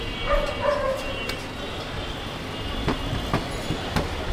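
Sharp knocks of cooking utensils at a street-food stall, three louder ones about three to four seconds in, after a short bark-like call about half a second in.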